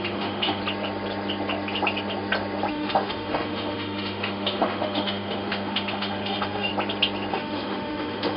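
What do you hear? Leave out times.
Aquarium pump humming steadily.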